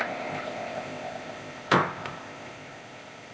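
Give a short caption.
A homemade glue-and-borax bouncy ball dropped onto a tabletop.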